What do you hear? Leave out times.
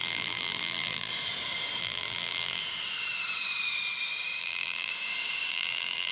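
F-16 fighter jet engines running on the ramp: a steady high-pitched whine with higher tones that slowly dip and rise again, over a constant rush.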